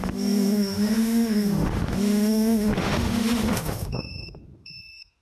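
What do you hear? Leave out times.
Quadcopter's four Tiger Motor 2213 950kv brushless motors with 9x4.7 APC props buzzing steadily, heard from the onboard camera, the pitch dipping and rising as the throttle changes, with a few brief thumps.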